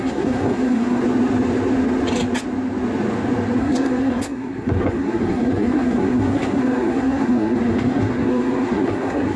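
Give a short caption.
Steady hum of a kitchen extractor fan running over the hob, with a few light clicks and scrapes of a wooden spatula stirring food in a frying pan.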